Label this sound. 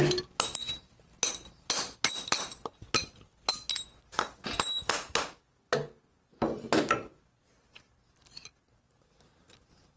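hand tools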